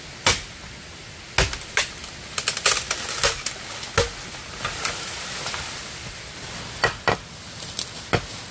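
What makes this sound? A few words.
wood chopping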